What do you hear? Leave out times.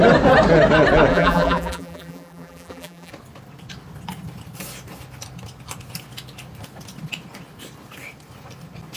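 Close-up eating sounds: soft chewing and mouth noises with many small clicks.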